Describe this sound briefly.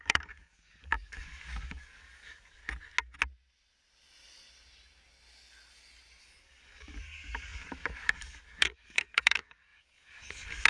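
Wind buffeting a GoPro's microphone in uneven gusts, with many sharp knocks and rustles from the pole-mounted camera being handled by a gloved hand.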